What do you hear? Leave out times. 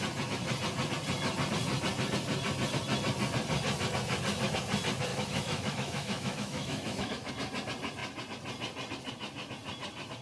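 A toy train's motor whirring and its wheels rattling along plastic track.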